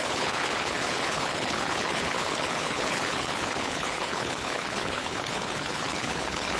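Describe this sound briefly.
Steady light rain falling on wet pavement, an even hiss.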